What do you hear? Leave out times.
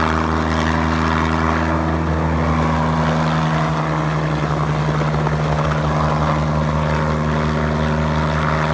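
Kasatka 505 light helicopter hovering low.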